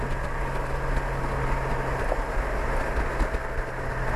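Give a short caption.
Honda Gold Wing motorcycle cruising at highway speed, heard from the rider's seat: a steady low engine drone mixed with constant wind and road noise.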